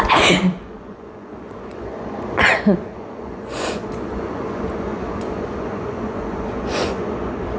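A woman sneezes twice, loud and short, the second about two and a half seconds after the first, followed by two softer breath sounds.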